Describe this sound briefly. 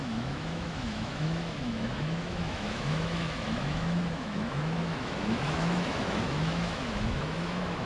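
Small waves washing up on a sand beach.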